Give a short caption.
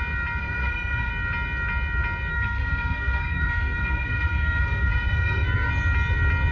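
Railroad grade-crossing bell ringing steadily, over a low rumble from the approaching Union Pacific freight train that grows steadily louder.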